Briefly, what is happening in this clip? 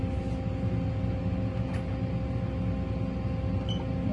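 Steady machine hum in a small room, with a few steady tones held underneath and a handful of faint ticks.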